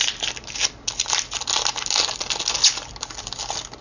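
A foil Pokémon booster pack wrapper being torn open and crinkled by hand: an irregular crackle, with one sharp crackle about three seconds in the loudest.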